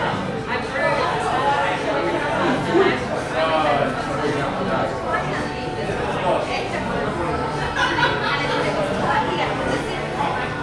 neoscenes: Bar Broadway at lunch
Sydney NSW, Australia